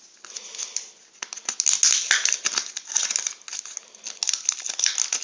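A sticker packet being torn open and crinkled by hand: an uneven run of rustles and sharp crackles, loudest about one and a half seconds in.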